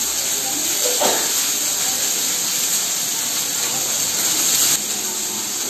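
Brinjal (eggplant) slices frying in hot oil in a steel kadhai: a loud, steady sizzle that eases slightly about five seconds in.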